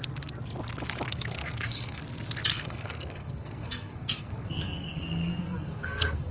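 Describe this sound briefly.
Domestic ducks dabbling and splashing in a shallow puddle.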